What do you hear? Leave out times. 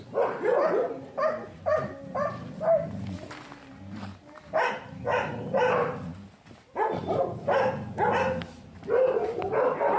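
Dogs barking repeatedly in short barks.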